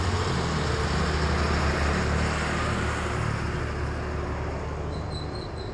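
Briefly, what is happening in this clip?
Road traffic on a mountain road: vehicle engines swelling and fading as they pass.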